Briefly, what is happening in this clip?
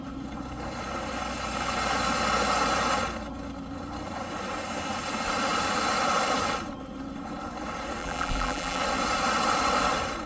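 Eureka PowerSpeed vacuum cleaner running with a loud rushing hiss of air.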